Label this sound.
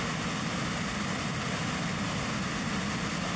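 stream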